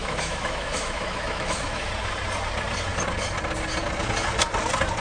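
Hoa Mai dump truck's engine running steadily close by, with one sharp clack about four and a half seconds in.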